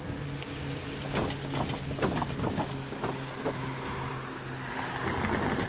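Motor vehicle engine running with a steady low hum, with a series of short falling-pitch sounds and clicks about one and a half to two and a half seconds in.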